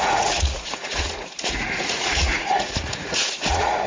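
Footsteps crunching and rustling through deep dry leaf litter, with several dull thuds of feet landing.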